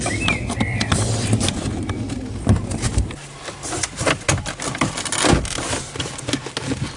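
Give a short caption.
Scattered clicks, knocks and rattles of plastic centre-console trim and the gear lever being handled as the console and leather gear gaiter are refitted around a newly fitted short shifter, with a low steady hum under part of it.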